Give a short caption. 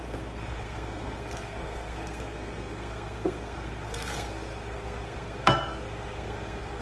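Small handling noises at a table over a steady low room hum.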